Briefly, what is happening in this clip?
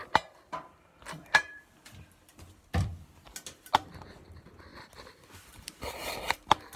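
Scattered clicks, knocks and rustles of handling in a small tiled room.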